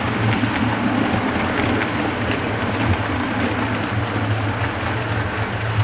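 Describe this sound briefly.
OO gauge model train running on the layout's track.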